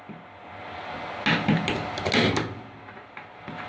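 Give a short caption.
Impact punch-down tool snapping as its spring releases, seating wires into a network keystone jack's terminals.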